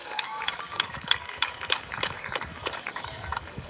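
Scattered clapping from an audience: sharp, irregular claps several times a second, with faint cheering voices in the first second.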